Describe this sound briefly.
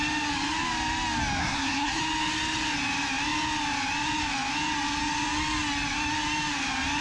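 GEPRC Cinelog 35 cinewhoop drone's motors and ducted propellers whining steadily, the pitch wavering up and down as the throttle changes.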